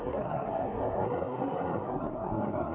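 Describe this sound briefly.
LMS Royal Scot class steam locomotive 46115 Scots Guardsman working hard up a steep bank into a strong headwind.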